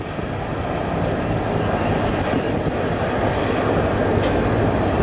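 A steady engine drone mixed with rushing wind noise, holding level throughout.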